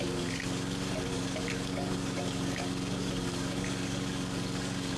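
Small electric water pump running with a steady hum, water hissing out of a toy spray nozzle and spattering on soil.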